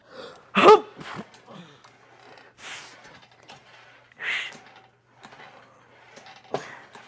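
A man grunting and breathing hard while lifting on a seated leg curl machine: one loud grunt about a second in, then a few hard exhales.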